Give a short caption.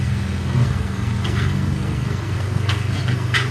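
Chicken curry simmering in a wok, with irregular small pops and ticks of bubbles bursting, over a steady low hum.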